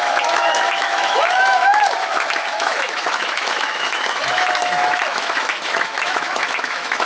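Live audience applauding steadily, with a few voices calling out over the clapping.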